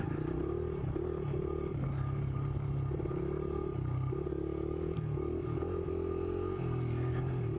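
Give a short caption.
A 2005 Honda 100cc trail bike's small four-stroke single-cylinder engine running while riding a dirt trail, its pitch rising and falling as the throttle opens and closes.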